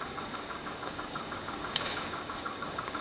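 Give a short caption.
Tin candle-powered pop-pop steam boat running.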